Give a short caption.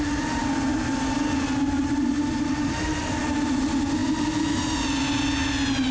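A 5-inch FPV racing quadcopter's brushless motors and propellers (Racerstar BR2205 2300kv) whining as it flies.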